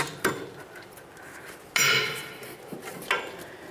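New brake pad clicking and clanking against the metal clips of the caliper bracket as it is slid and pressed into place. There are about four sharp metallic clicks. The loudest comes about two seconds in and rings on briefly.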